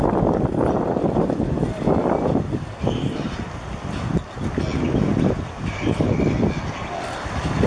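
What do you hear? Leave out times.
Indistinct voices of people talking and calling out, over outdoor background noise.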